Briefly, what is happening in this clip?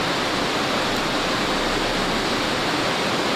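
Steady rushing of a stream flowing over rocks.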